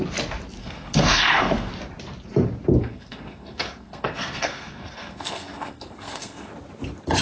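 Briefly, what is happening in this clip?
Metal serving spoon scraping and knocking in a wok and on a plate as squid stir-fry is scooped out and served over rice.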